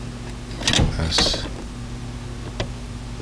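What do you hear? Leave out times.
Jack and its plastic housing handled against the metal mounting bracket.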